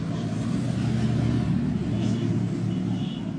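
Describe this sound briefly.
Car driving up close and pulling over at the roadside: a steady, loud low engine and road rumble.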